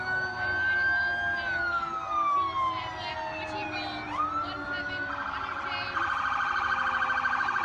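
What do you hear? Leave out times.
Fire engine sirens wailing as a line of trucks passes, several overlapping: each winds up quickly and falls slowly in pitch.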